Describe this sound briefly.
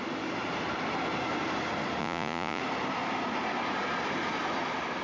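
Electric freight train, a BB 26000 locomotive with a long rake of container wagons, running past close by with wheels clattering on the rails and wagons rumbling.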